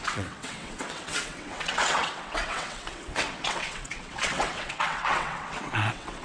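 Footsteps climbing a staircase littered with tangled cables and debris: irregular scuffs, crunches and rattles underfoot.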